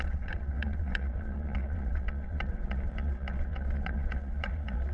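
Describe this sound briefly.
Wind buffeting the microphone of a bicycle-mounted camera while riding, a loud steady low rumble, with constant clicking and rattling as the bike runs over the road surface.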